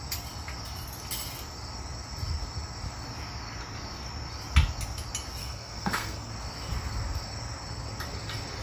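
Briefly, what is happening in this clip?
Crickets chirping steadily, with a few sharp clicks and clinks of hand tools as the carburetor's mounting bolts are worked loose.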